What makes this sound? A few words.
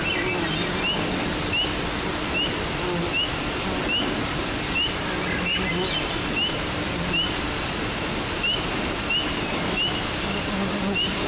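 animal call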